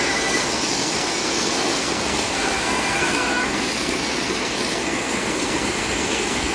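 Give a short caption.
Heavy rain pouring steadily, with vehicles driving through deep floodwater on the road and throwing up spray.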